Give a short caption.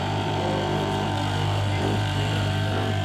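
Electric straight-knife cloth cutting machine running with a steady hum, its upright reciprocating blade cutting through a stack of fabric.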